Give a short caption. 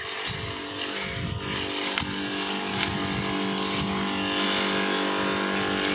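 Small electric pump of a battery-powered knapsack sprayer running with a steady hum while it sprays.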